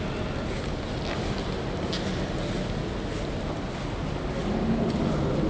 Westminster Abbey - Chapter House. - Chapter House, Westminster Abbey
Includes a lovely few moments near the end. A group of small boys, one of whom has hiccups, start giggling due to the noise their friend is making in this otherwise quiet place. A lovely addition.